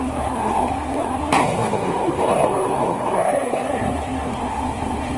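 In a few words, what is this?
explosion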